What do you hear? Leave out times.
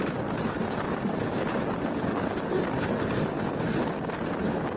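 Steady rush of wind on the microphone over the running noise of a PHA-20 diesel-electric locomotive moving along the track at speed.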